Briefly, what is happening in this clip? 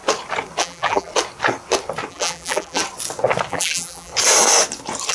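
Close-miked chewing of crunchy seafood, beginning with a mouthful of deep-fried herring roe: a fast, irregular run of crackling, wet clicks.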